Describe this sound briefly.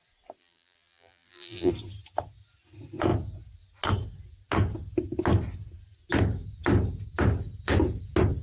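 Hammer striking a small softwood block to drive it into place against a timber post: about a dozen sharp blows at a steady pace, a short pause.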